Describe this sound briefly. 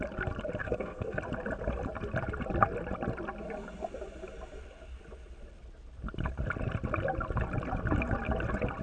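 Underwater bubbling and rushing water, heard through the camera's waterproof housing.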